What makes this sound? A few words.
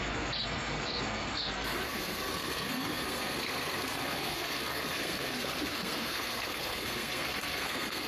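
fountain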